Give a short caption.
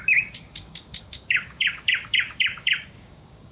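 A songbird singing.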